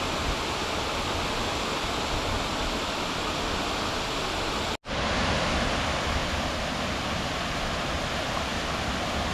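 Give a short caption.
Ramona Falls, a tall waterfall cascading down a mossy rock face, rushing steadily.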